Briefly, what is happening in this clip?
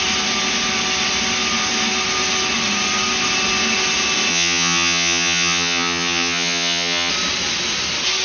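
Steady running hum and whir of fabrication-shop machinery.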